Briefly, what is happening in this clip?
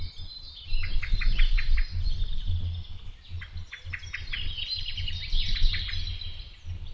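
Small birds chirping and trilling, many calls overlapping. Under them a low rumble comes and goes.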